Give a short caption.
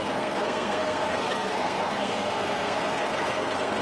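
Vintage car's engine running steadily at low speed, heard from on board the moving car, with an even hum.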